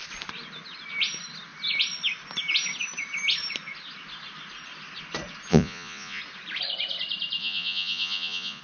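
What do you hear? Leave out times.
Birds calling: a run of four sweeping whistled notes.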